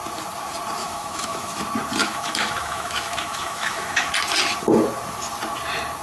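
Small scattered clicks and taps of a metal pick working against plastic and a circuit board as the board is pried off its two locating pins inside a car blend-door actuator housing, with a louder knock about four and a half seconds in. A faint steady hum runs underneath.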